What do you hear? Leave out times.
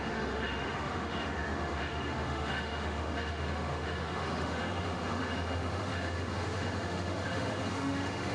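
MotivePower MP32PH-Q diesel-electric locomotive running as it rolls slowly into the platform.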